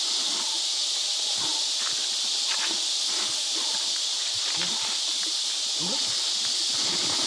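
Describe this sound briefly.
A steady, high-pitched insect chorus drones without a break.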